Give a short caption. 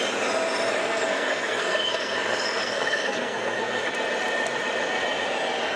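Scale RC Liebherr 944 hydraulic excavator working, with a steady whine from its hydraulic pump and a dense rattle of dirt and stones as it digs and loads.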